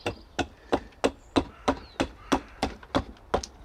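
Small hatchet axe chopping into a block of damp lime wood, about a dozen short, sharp strikes at a steady rate of roughly three a second, roughing out the shape for a whittled bird.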